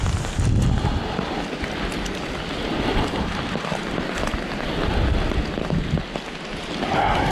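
Rain on an umbrella held overhead: separate drops tapping sharply on the fabric over a steady hiss of rain, with a low thump about half a second in.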